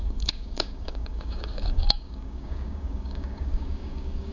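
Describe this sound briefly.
Screw cap of a plastic cola bottle twisted open.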